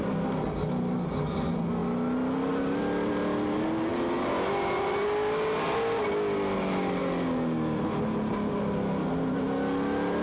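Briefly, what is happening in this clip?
Stock car engine heard from inside the cockpit while racing on a short oval.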